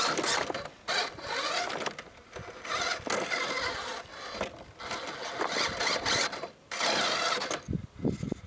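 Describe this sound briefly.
Axial SCX10 radio-controlled scale rock crawlers driving over rough rocks.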